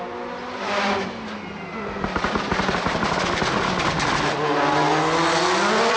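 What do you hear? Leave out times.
Škoda Fabia R5 rally car's turbocharged 1.6-litre four-cylinder engine revving hard at full throttle, its pitch climbing and dropping again with each upshift as the car accelerates past.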